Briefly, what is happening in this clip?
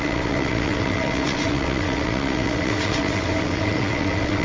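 Steady machine hum of kitchen equipment.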